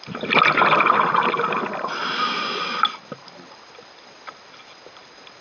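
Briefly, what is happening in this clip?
Scuba diver breathing on a regulator, heard underwater from a mask-mounted camera.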